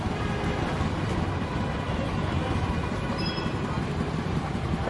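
Steady roadside traffic noise with a low rumble, running evenly with no clear speech over it.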